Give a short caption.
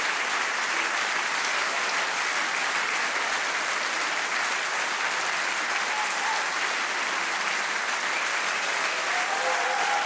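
Concert hall audience applauding steadily.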